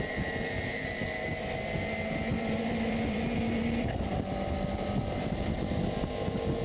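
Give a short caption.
Racing pickup truck's V8 engine at full race pace, heard from inside the cab: its pitch climbs in long pulls and drops sharply a few times between them.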